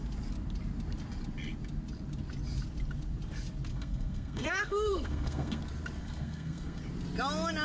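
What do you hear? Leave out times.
Engine and road noise of a VW Winnebago Rialta motorhome heard from inside the cab while driving.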